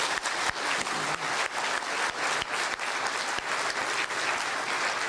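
Congregation applauding: many people clapping at once, in a dense, steady wash of claps.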